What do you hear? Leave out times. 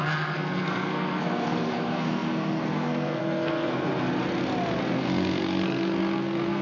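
Several sports cars driving on a race circuit, their engines overlapping and rising and falling in pitch as they pass one after another.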